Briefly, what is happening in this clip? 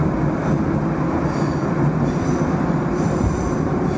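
Metro train running through a tunnel, heard from inside the carriage: a steady rumble of wheels under the whine of the traction motors. The whine rises in pitch as the train gathers speed.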